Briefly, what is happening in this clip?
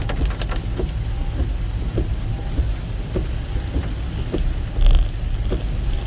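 Steady low rumble of a car driving on a wet road in rain, heard from inside the cabin, with the windscreen wipers running.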